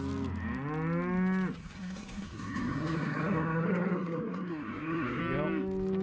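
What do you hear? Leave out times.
A bunch of black cows and calves bawling over one another, many long overlapping calls without a break, as the cows are being sorted off their calves.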